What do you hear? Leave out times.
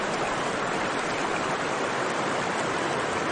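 Mountain river rushing over rocks: a steady, even wash of flowing water.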